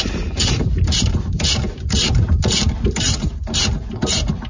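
Hand socket ratchet tightening a brake caliper slider pin bolt: short bursts of ratchet clicking, about two a second, as the handle is swung back and forth.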